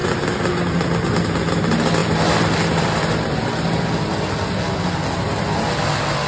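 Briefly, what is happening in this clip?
The engines of a twin-engine modified garden pulling tractor running through open upright exhaust stacks, mostly idling.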